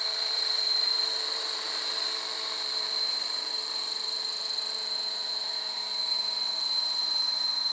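A 600-size radio-controlled scale model of a Bell 212 helicopter flying, with a steady high-pitched whine over a rushing hiss.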